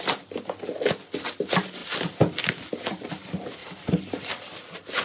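Plastic stretch wrap crinkling and tearing in quick, irregular crackles as it is pulled by hand off a cardboard carton.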